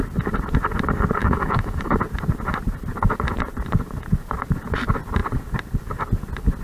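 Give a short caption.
Rapid, irregular thumping and jostling from a camera strapped to a running dog's back: the dog's footfalls and the mount knocking about with each stride, with some wind on the microphone.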